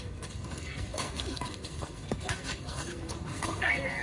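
Badminton rackets hitting a shuttlecock back and forth in a rally: sharp pops about every second and a bit, against a low background rumble. A voice calls out near the end.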